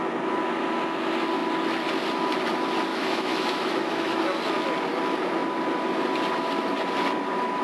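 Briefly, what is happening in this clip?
Tugboat's engines and deck machinery running steadily: a constant drone with a steady high whine through it.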